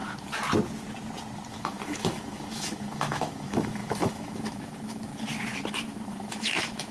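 Cardboard CD case and paper booklet being handled: scattered soft taps and rustles, with a louder rustle near the end, over a steady low hum.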